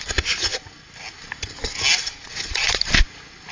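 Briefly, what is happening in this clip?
Off-road motorcycle engine heard from on board, revving up and dropping back several times over the lap, under a steady rush of noise.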